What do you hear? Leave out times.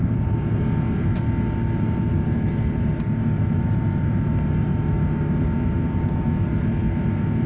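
Airbus A380 cabin noise in the climb, heard from a window seat over the wing: the Engine Alliance GP7200 turbofans and the airflow give a steady, even drone with a steady whine on top.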